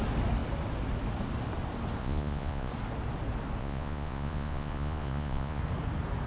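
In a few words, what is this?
wind noise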